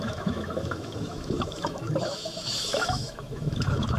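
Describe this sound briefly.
A scuba diver breathing through a demand regulator, heard underwater.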